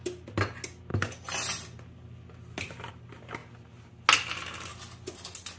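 Light clicks, clinks and knocks of spice containers, lids and measuring spoons being handled on a kitchen counter, with two short rustling scrapes, over a steady low hum.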